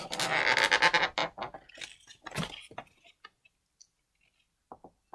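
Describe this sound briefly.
A marker pen squeaking in quick, croaky stick-slip chatter against a latex balloon as eyes are drawn on it, in two spells.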